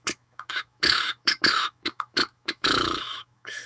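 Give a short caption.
A person beatboxing into the microphone.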